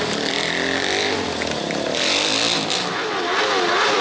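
Sport quad bike's engine revving hard during a stunt wheelie, its pitch sliding up and down, with a short tyre screech about two seconds in. Near the end the revs rise and fall in quick, regular waves.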